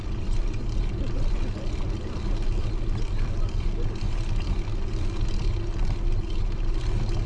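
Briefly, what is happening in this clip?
Steady low rumble of wind and road noise on the microphone while riding a bicycle along a smooth paved path.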